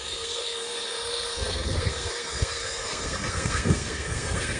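Traxxas 4-Tec RC cars running on concrete: an electric motor whine held at a steady pitch over the noise of rubber tyres on the slab.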